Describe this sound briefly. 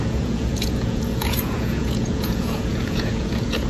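Close-up chewing of a mouthful of spaghetti mixed with manioc flour, with a few faint, soft clicks.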